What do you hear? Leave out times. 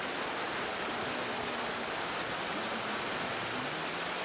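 Stand-up jet ski engine running out on the water, its pitch rising and falling as the throttle is worked, over a steady wash of surf and spray.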